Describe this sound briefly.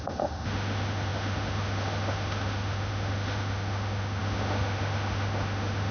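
A sharp click.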